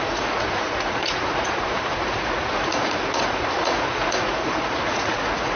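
A handful of light clicks and taps from small laptop parts and a screwdriver being handled during reassembly, the strongest in the middle, over a faint steady hiss.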